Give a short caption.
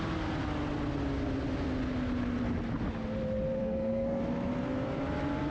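Sport motorcycle engine at track speed heard from on board, under heavy wind rush.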